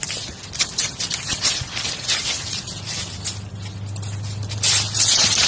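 Crackling and rustling of stiff plant leaves and dry leaf litter as a young alpaca nibbles at and brushes against a spiky plant. The crackles grow denser and louder near the end, with a faint low hum under them in the middle.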